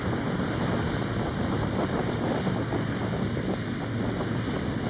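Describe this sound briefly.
Lockheed EC-130H Compass Call's four Allison T56 turboprop engines running as the aircraft taxis, with a steady high turbine whine over a low propeller drone.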